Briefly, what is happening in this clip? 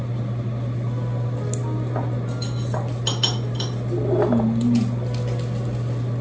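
Tableware at a restaurant table.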